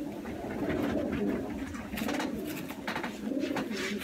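Pigeons cooing continuously in a loft, with a few brief rustling noises about halfway through and again near the end as a racing pigeon's feathers are handled.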